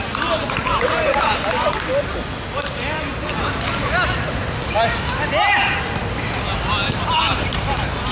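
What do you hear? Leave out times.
Players shouting short calls across a small-sided football game.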